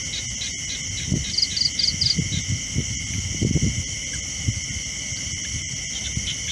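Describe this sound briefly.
Steady night chorus of crickets and other insects.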